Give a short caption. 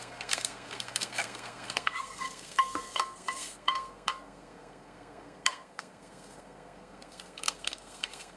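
Kitchen work sounds.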